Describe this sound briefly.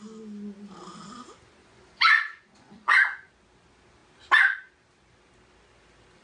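Small dog barking over and over in short, sharp barks, some single and some in quick pairs.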